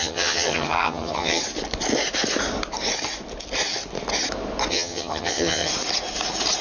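Close-miked slurping and chewing of instant cup noodles eaten with a plastic fork, in irregular wet strokes.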